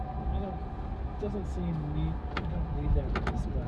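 Steady low road and drivetrain rumble inside the cabin of a classic Volkswagen bus on the move, with a few sharp rattling clicks about two and a half and three and a half seconds in.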